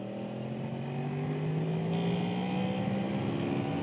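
Motorcycle engine pulling under steady acceleration, its pitch rising slowly through the gear, over a steady rush of wind on the bike-mounted microphone.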